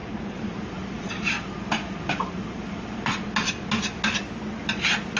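Metal fork stirring scrambled egg yolks in a stainless steel skillet: irregular clicks and scrapes of the tines on the pan, starting about a second in.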